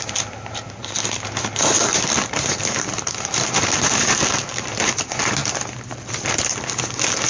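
Plastic postal mailer bag crinkling in irregular bursts as it is handled, with scissors cutting into the plastic near the end.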